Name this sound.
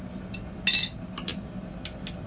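hammer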